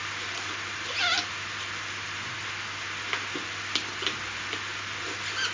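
Hands packing sphagnum moss around orchid roots in a clear plastic pot: soft rustling and a scatter of small clicks and taps from the pot. A brief wavering squeak comes about one and a half seconds in, and a shorter one near the end.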